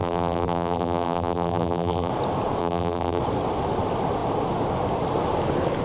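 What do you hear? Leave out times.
Steady, low rush of fast-flowing river water, even and unbroken.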